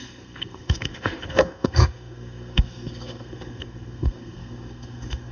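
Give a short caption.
Scattered, irregular clicks and knocks.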